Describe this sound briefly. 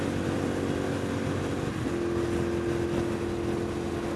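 Ducati Monster 696 air-cooled L-twin engine running at a steady highway cruise, over a constant rush of wind and road noise.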